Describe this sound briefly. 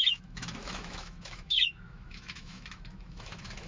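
Budgerigars flapping their wings in short flights, with several short, sharp chirps.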